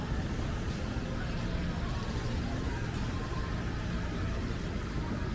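Steady city street noise: road traffic running, with a constant low rumble.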